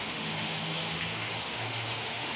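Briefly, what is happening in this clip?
Curry paste frying in coconut milk in a wok: a steady sizzle with fine crackling as it is stirred with a spatula, cooked until the coconut milk splits and releases its oil.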